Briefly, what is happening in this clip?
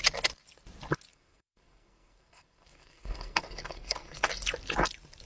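Close-miked eating of spicy instant ramyeon: noodles slurped and chewed with wet smacks and clicks, in bursts with short quiet pauses between.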